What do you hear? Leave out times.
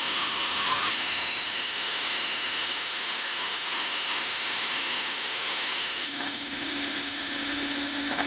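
TIG welding small aluminum brackets.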